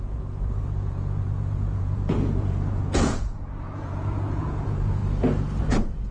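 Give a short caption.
Steady low mechanical hum.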